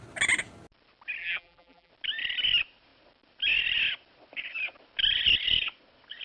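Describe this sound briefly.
Raccoon calls.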